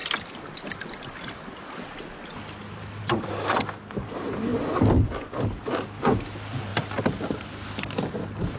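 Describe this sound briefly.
Hobie Tandem Island sailing kayak moving through calm water: water lapping at the hull and amas.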